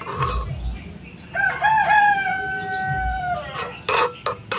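A rooster crows once, one long call starting about one and a half seconds in and lasting about two seconds, wavering at first and dropping at the end. Small metal tongs clink sharply against the wok and bowl near the start and several times near the end.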